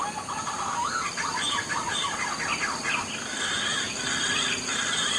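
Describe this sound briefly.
Outdoor ambience of wild birds and insects.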